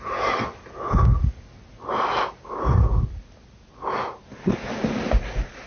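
A person breathing close to the microphone: a series of soft, wheezy breaths about a second apart, with a short click near the end.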